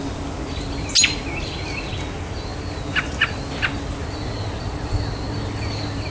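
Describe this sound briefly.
Outdoor ambience with birds calling.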